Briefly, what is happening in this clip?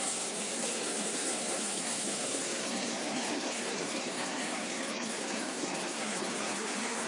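The Meenachil River in flood: fast brown floodwater rushing with a steady, even sound.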